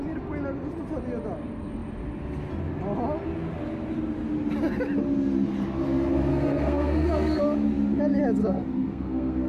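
Busy city street: road traffic with a steady low engine rumble that grows louder in the second half as a vehicle comes close, mixed with people's voices nearby.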